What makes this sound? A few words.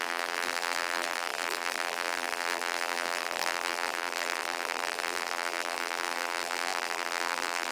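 stream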